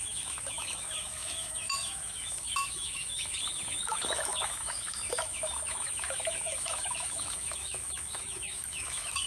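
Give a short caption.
Ducklings peeping, faint scattered short high calls.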